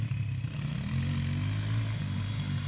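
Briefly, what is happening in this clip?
ATV (quad bike) engine running as it is ridden around, its pitch rising and falling again and again with the throttle.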